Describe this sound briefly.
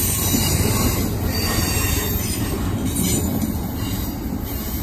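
Amtrak passenger train of double-deck Superliner cars rolling slowly past.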